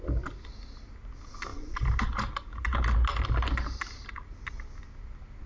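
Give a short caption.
Typing on a computer keyboard.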